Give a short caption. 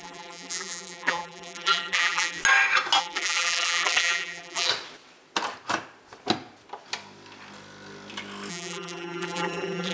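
Cacao nibs shaken out of a glass bottle onto a bowl of yogurt, a quick run of rattles and clicks.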